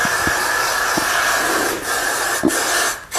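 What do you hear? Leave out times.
Got2b aerosol hairspray hissing out of the can in several long bursts with short breaks between them.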